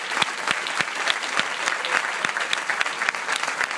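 An audience applauding steadily, with sharp single claps standing out close by.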